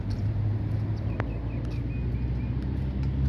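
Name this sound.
vehicle engine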